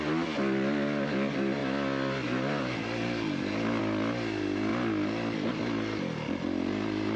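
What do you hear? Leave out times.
2023 Honda CRF250R's single-cylinder four-stroke engine under way on a dirt trail, revving up and falling back over and over as the throttle is worked.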